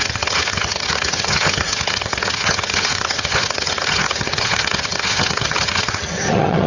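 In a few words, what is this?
MIG welder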